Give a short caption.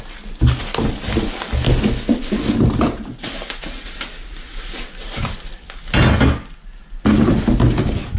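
Unboxing handling noise: metal pannier rack bars knocking and clinking as they are moved about.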